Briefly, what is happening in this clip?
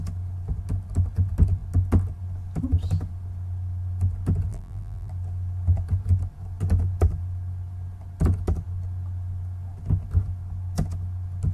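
Computer keyboard typing in irregular bursts of keystrokes, over a steady low hum.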